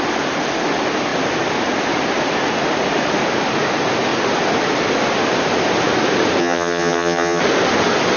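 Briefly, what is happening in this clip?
Steady rush of a stream flowing over rocks below a footbridge.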